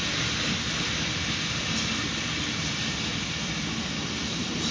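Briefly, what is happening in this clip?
Allama Iqbal Express passenger train running along the track, heard from an open coach window: a steady rumble and rattle of wheels on rails.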